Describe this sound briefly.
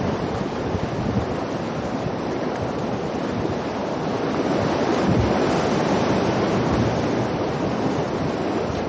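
Rushing whitewater of river rapids churning around a canoe, heard close from the boat as a loud, steady roar of water.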